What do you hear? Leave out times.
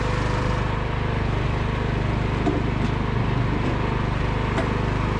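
Bosworth FP 480 F firewood processor's engine running steadily under load while the machine cuts and splits a log, with a few sharp wooden knocks.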